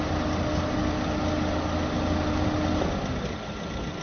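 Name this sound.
engine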